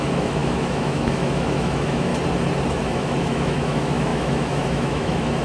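Steady mechanical hum and hiss of a running fan-driven machine, with an even low drone that does not change.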